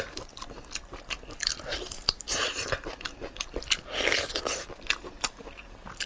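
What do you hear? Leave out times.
A person biting into and chewing lobster meat close to a clip-on microphone, a steady run of small mouth clicks and smacks.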